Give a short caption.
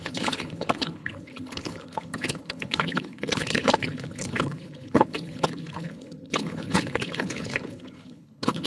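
Red dirt being crumbled by hand into a tub of muddy water: crackling crumbs and grit splashing and trickling into the water, in irregular bursts with brief pauses.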